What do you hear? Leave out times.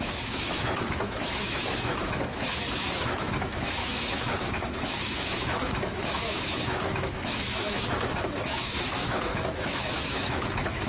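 Carton glue-sealing packaging machine running.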